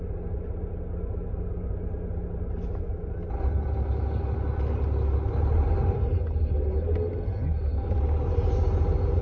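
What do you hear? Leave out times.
Semi truck's diesel engine running at low speed, heard from inside the cab, a steady low rumble.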